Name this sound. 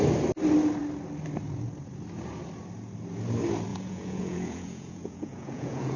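engine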